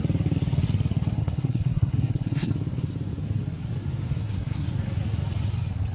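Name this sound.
engine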